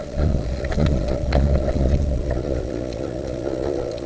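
Low, uneven rumble of wind and handling noise on a body-worn camera's microphone as the wearer moves, with a few faint clicks.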